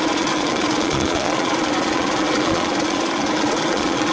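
Fishing boat's engine running steadily: an even drone with a rapid mechanical chatter.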